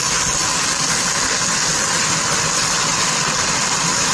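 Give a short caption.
Pot of alugbati (Malabar spinach) cooking in water and sautéed aromatics on a gas stove, giving a steady sizzling, simmering hiss.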